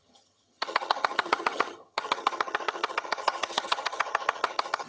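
Rapid light tapping on a freshly laid floor tile with the end of a wooden tool handle, bedding the tile into its adhesive: about ten knocks a second, in a run of about a second, a short break, then about three seconds more, with a ringing tone under the taps.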